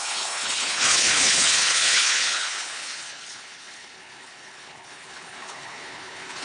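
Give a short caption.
Pneumatic wire mesh welding machine running, with rapid metallic clattering from its welding and feeding strokes over a steady hiss.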